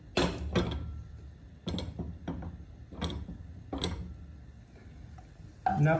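About seven sharp pops and clicks, irregularly spaced, from a hot pot of olive oil with garlic cloves just added.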